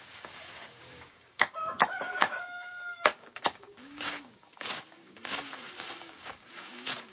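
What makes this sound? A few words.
cleaver chopping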